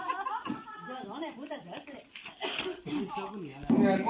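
Speech only: several people talking in the background, with no clear words.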